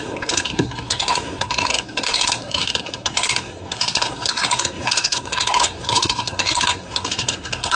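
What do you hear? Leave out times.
Hand come-along ratchet being cranked: a long run of sharp metallic clicks with a ringing tone as the pawl skips over the gear, winching a tipped boat off a piling.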